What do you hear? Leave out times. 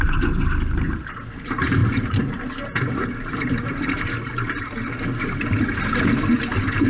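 Water rushing and splashing along the hull of an aluminum Grumman canoe under sail in gusty wind, with wind buffeting the microphone.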